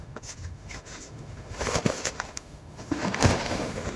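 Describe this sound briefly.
Scattered rustles and soft knocks of mail being handled and pushed into a postbox slot.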